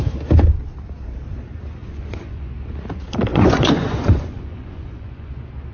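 Handling noises inside a car's cabin: a sharp knock about half a second in, then a cluster of rustles and clicks around three and a half seconds in.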